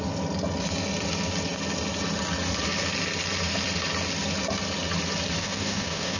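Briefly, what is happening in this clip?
Chicken pieces sizzling steadily in a hot stainless steel stockpot.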